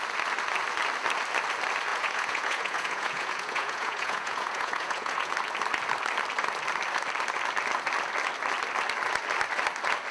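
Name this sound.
applause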